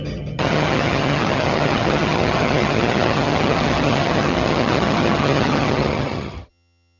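Steady rush of fast-flowing mountain river water, a dense even hiss with no rhythm; it cuts off abruptly near the end.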